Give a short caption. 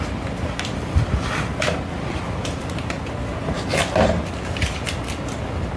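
Scattered knocks, taps and short scrapes of a sheet of watercolour paper and its wooden drawing board being handled on an easel.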